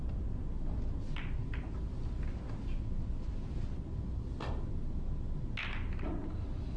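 Snooker balls clicking as the cue ball runs into the pack of reds and off the cushions: a few sharp, separate clicks, the loudest about five and a half seconds in, over a steady low room hum.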